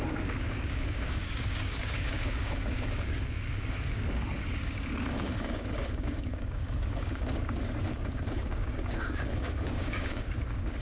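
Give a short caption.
Wind buffeting the microphone and tyre rumble from a bicycle rolling over gravel and dirt trail, a steady low noise.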